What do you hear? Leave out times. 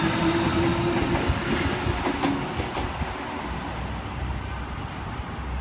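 Sydney Trains Waratah (A-set) electric double-deck train pulling out of the station, its traction motors whining and rising steadily in pitch as it accelerates away.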